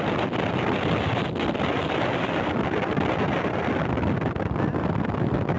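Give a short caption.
Strong typhoon wind buffeting a phone's microphone: loud, steady wind noise.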